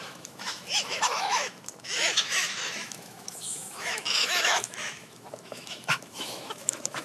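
A flock of red-masked parakeets (cherry-headed conures) squawking with harsh, raspy calls in several bouts of a second or so each.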